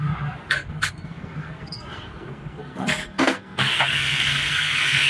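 A few sharp clicks, then, about three and a half seconds in, a gas hand torch's valve is opened and the torch sets up a loud, steady hiss of gas and flame.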